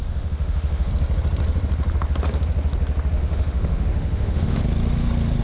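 Motorcycle engine running at low revs over rough ground, a steady fast low pulsing that rises slightly in pitch in the second half.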